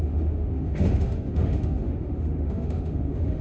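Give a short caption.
Bus on the move, heard from inside: a steady low rumble of drivetrain and road, with frequent short rattles and creaks from the bodywork.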